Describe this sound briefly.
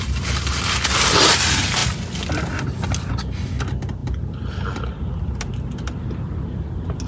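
Paper takeout packaging and a plastic sauce cup being handled: scraping, rustling and crinkling in short bursts, over a steady low hum.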